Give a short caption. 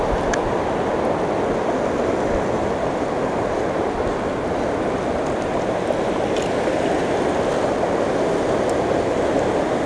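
Flooded river rushing fast in a steady, even wash of water noise, with a few faint clicks.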